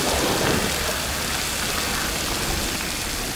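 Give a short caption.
Whole doctor fish sizzling on a hot metal plate over a wood fire, a steady hiss that slowly fades, with a couple of faint clicks.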